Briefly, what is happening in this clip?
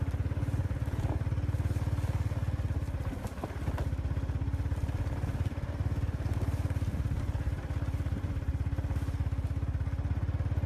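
A small engine running steadily at a low, even pitch, with a few light knocks and clicks over it.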